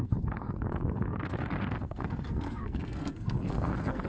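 Wind buffeting the microphone and water splashing against the hull of a small boat under way through choppy water.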